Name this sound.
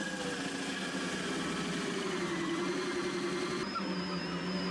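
cordless drill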